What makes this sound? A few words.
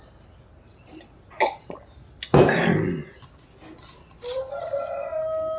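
rooster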